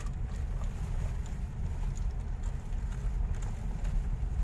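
Steady low rumble of engine and road noise heard inside the cabin of a moving vehicle, with a short noisy burst right at the start.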